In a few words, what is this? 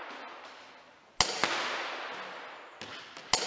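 airsoft pistol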